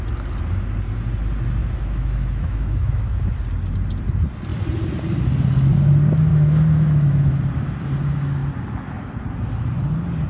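Low rumble of a receding freight train that stops about four and a half seconds in, followed by a car engine running as it passes, its pitch steady and then briefly rising near the end.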